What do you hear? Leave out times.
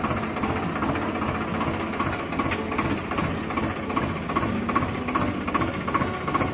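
Small engine running steadily at idle with a rapid, even knocking beat.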